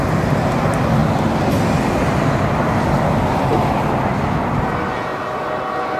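Road traffic noise, a city bus and cars going by, mixed with the rumble of a passing freight train's diesel locomotives. The low rumble eases about four and a half seconds in, and a faint steady tone comes in near the end.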